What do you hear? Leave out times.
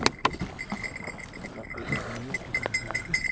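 Campfire crackling with several sharp pops, with the movement of a shepherd settling down on the ground in a heavy sheepskin cloak. A faint steady high whine runs beneath.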